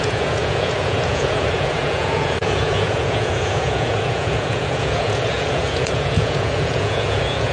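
Steady murmur of a ballpark crowd, with one sharp pop of a fastball into the catcher's mitt about five and a half seconds in.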